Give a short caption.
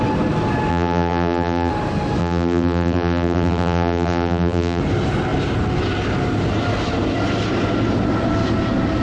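Boeing 777-300ER's twin GE90 turbofan engines at takeoff thrust: a loud jet roar with a fan whine that slowly falls in pitch as the airliner rolls past and lifts off.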